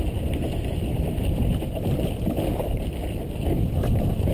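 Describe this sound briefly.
Wind buffeting a helmet-mounted camera's microphone and mountain-bike tyres rolling over a dry, rocky dirt trail on a fast descent, with scattered knocks and rattles from the bike over rocks.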